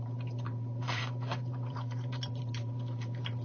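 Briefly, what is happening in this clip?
Close-up eating sounds: noodles being slurped and chewed, chopsticks clicking against a ceramic bowl, and a crunchy bite of fried shrimp toast, over a steady low hum.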